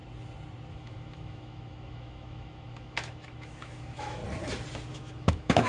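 Steady low hum with an occasional light tap; near the end a quick cluster of clicks and knocks as the plastic bug deflector visor is picked up and handled on the workbench.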